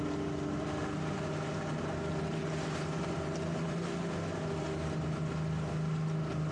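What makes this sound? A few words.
outboard motor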